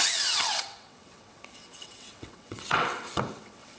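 Makita 18V cordless drill given a short burst, its motor pitch sliding down as it spins to a stop. About two and a half seconds later come two sharp knocks, half a second apart.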